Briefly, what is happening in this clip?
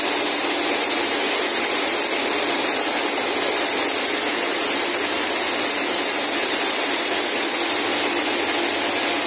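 A row of high-speed braiding machines for drawstring cord running together, their thread bobbins circling the machine beds: a loud, steady, high-pitched mechanical whir that does not change.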